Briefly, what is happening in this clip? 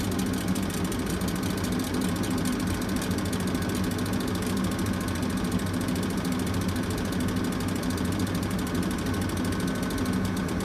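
Heavy diesel engines running steadily: a loud, even drone that holds the same speed throughout.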